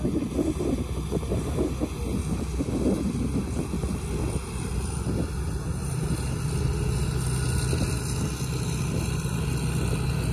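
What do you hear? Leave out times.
Rice combine harvester running steadily as it cuts and threshes standing rice, its engine and threshing machinery making a continuous hum.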